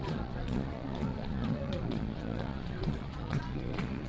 In the temples square, Community residents festivals, Vendors, Children are performing, Binaural recordings, Sony PCM D100+ Soundman OKM II
Taoyuan City, Daxi District, 1 November 2017